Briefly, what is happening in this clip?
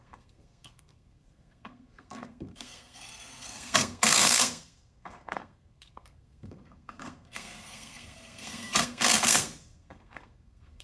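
Cordless power driver running bolts into the aluminium case cover of a Nissan RE0F09B (JF010E) CVT transmission.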